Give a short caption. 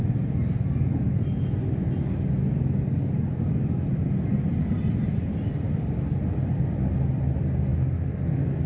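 A steady low rumble that runs without a break.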